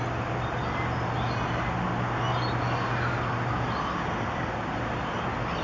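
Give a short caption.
A crow cawing.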